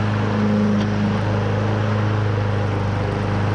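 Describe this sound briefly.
Honda single-cylinder engine of a Toro Super Recycler walk-behind lawn mower running at a steady speed while cutting moderately wet, tall grass, with only slight swells in its note.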